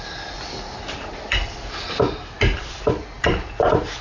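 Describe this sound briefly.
Wooden rolling pin knocking against a wooden butcher-block board while rolling out rye dough.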